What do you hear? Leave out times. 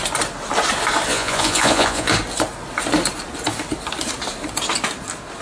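Irregular clicks, taps and light knocks of hands fitting the side panel and cable connectors onto a JVC GY-HD201E camcorder body, with a few louder snaps among them.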